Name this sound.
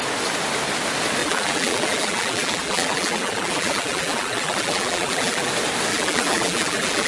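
rain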